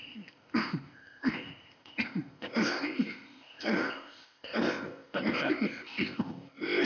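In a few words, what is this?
cough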